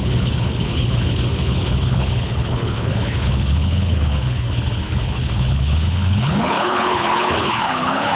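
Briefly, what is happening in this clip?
V8 muscle car engines running and revving loudly.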